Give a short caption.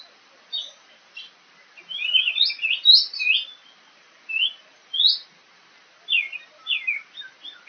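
Oriental magpie-robin singing: phrases of clear whistled notes and quick slurred glides, some rising and some falling, broken by short pauses.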